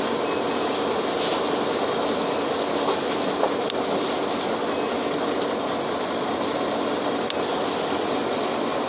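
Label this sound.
bus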